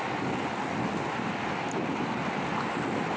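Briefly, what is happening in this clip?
A bunch of road bicycles passing on tarmac, with a steady rush of tyres and drivetrains.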